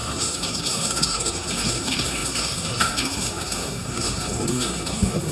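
Tap water running steadily over hands at a sink as they are rinsed after scrubbing, played back through a laptop's speakers.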